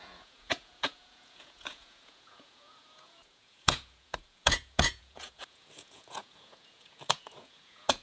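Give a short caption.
Cleaver chopping raw chicken into pieces on a wooden cutting board.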